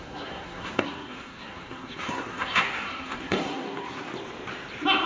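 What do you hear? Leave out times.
Tennis ball struck back and forth by rackets in a doubles rally.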